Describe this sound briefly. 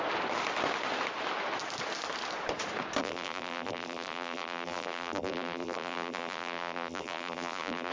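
Many fireworks going off at once: a continuous dense crackle of firecrackers with frequent sharp bangs from rockets and bursts.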